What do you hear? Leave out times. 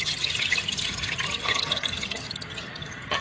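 Tamarind water poured from a steel bowl into a metal pot of small fish, splashing and trickling as a hand swishes it through the fish.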